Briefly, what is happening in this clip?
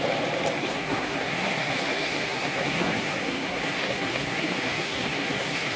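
Märklin model trains running on the layout's track.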